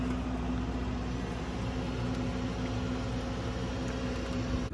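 E60 excavator's engine running steadily with a constant hum, cutting off suddenly near the end.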